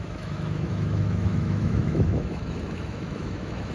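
Dinghy's outboard motor running steadily under way, a low hum that swells a little about half a second in and eases back after about two seconds.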